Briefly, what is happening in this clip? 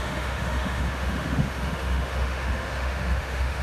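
Heavy diesel engine idling with a steady low hum.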